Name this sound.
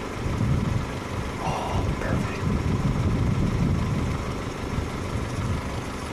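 vehicle engine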